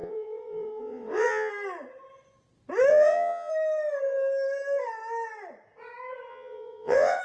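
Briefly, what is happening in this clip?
Siberian husky howling: a series of long howls that rise and fall in pitch, with short pauses for breath between them.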